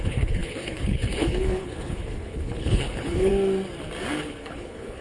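1981 Husqvarna 430 two-stroke single running with a choppy low rumble, shut off suddenly about three and a half seconds in. Other motocross bikes rev up and down in the distance several times.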